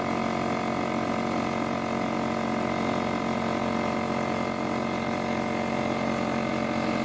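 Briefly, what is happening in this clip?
Porter-Cable oil-free pancake air compressor running steadily as it pumps up its tank. Its motor and pump make a constant loud drone with several steady tones. It is slow to build pressure: taking a long time to pump up.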